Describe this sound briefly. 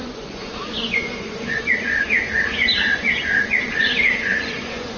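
Honey bees buzzing at the flowers, a steady low hum, while small birds chirp and trill in quick runs of repeated notes.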